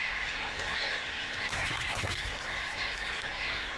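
Grebes on a floating reed nest splashing the water in a short cluster about one and a half seconds in, over a steady low hiss of open water.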